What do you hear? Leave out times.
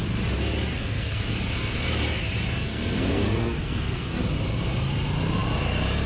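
Motorcycle engine heard from on board while riding a tight cone course, the revs climbing and dropping as the bike accelerates out of turns, with a steady rush of wind.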